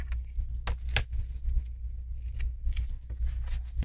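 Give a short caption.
Scattered light clicks and scrapes of a thin metal strip against the metal edge of a laptop LCD panel as gloved hands handle and fit it, over a steady low hum.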